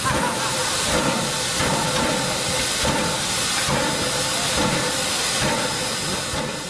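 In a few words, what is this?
steam locomotive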